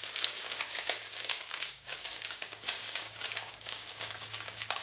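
Packing material crinkling and rustling in quick, irregular crackles as hands dig through an opened parcel.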